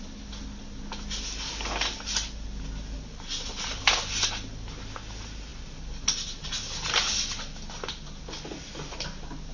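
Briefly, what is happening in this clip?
Sketchbook pages being turned by hand.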